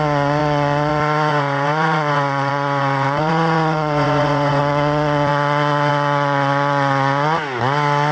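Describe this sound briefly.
Vintage Husqvarna two-stroke chainsaw running at high revs, bucking firewood.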